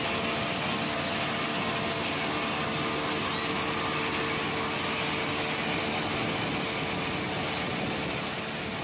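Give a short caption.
A boat's outboard motor running steadily at speed while towing a tube rider, with a constant engine hum over a rushing wash of wind and water.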